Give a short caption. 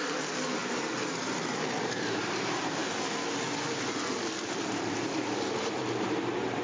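A pack of semi late model dirt-track race cars running at racing speed, several engines at once, their pitch rising and falling as they accelerate and lift through the turns.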